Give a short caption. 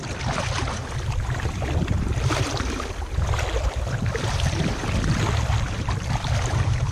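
Shallow seawater sloshing and splashing around legs wading through it, in uneven strokes, over a steady low wind rumble on the microphone.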